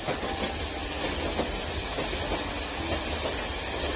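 Electric toy train pulling a long line of container wagons along its track, its wheels and cars giving a steady rattling clatter.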